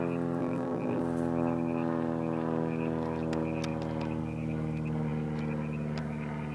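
Car engine idling close by, a steady hum with an even stack of tones that eases slightly near the end. A few sharp clicks of a camera shutter cut in around the middle.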